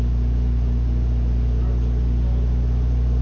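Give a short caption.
Gazelle kit car's engine idling, a steady low drone that does not change in pitch or level.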